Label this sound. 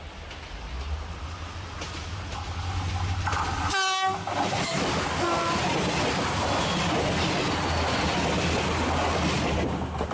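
train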